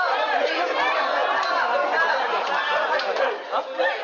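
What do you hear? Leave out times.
A crowd's chatter in a room: many voices talking over one another at once, with no one voice standing out.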